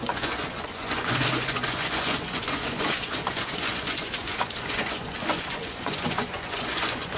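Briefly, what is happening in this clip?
Heavy rain pattering, with many irregular drops ticking and swells where it comes down harder. No thunder is heard.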